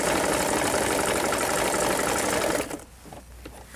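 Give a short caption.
Janome-made Lion L372 household sewing machine running at speed, sewing a triple straight stitch in a fast, even rhythm, freshly repaired after a broken gear.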